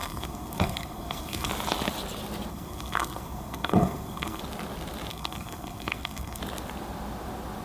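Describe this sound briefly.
Spatula stirring and pressing thick buttercream in a glass bowl: soft squishing and scraping, with scattered sharp knocks of the spatula against the glass.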